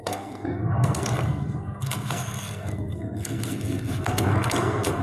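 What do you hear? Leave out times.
Rustling and crackling of plastic artificial grass panels being handled and joined by hand, with scattered sharp clicks.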